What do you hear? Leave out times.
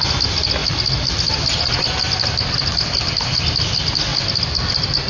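A steady, high-pitched chorus of chirping insects, pulsing rapidly and evenly.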